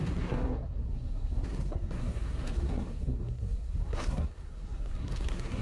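Wind buffeting an action camera's microphone during a fast mountain-bike descent, a steady rumble, with the Polygon Siskiu N9 enduro bike's tyres and frame clattering over trail bumps in a few short hits, the strongest about three and a half seconds in.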